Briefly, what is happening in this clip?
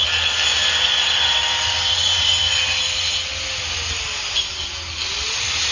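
Handheld electric power tool running at speed with a high hissing whine.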